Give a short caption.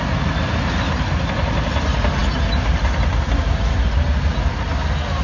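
Shantui crawler bulldozer's diesel engine running steadily under load while it pushes dirt, with a few short clicks and knocks over the rumble.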